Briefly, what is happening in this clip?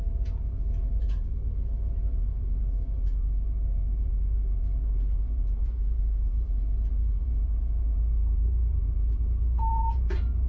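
Cab of a Bombardier AGC bi-mode multiple unit pulling away from a stop and gathering speed, with a steady low rumble and hum and scattered clicks from the running gear.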